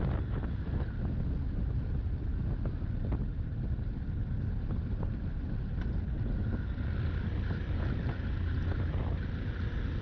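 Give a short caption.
Honda NC750X motorcycle riding at a steady pace: its parallel-twin engine runs as a low, even drone under a steady rush of wind on the microphone.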